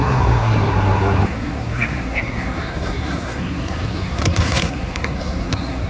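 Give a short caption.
Birds chirping outdoors over a steady low hum.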